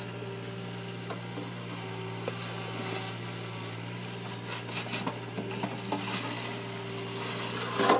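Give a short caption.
Takeuchi mini excavator's diesel engine running steadily while the steel bucket scrapes and pushes soil and stones.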